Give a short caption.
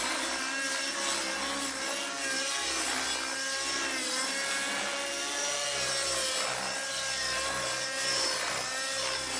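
Align T-Rex 600 Nitro RC helicopter in flight: its nitro glow engine and rotor running at flying speed. The pitch wavers throughout.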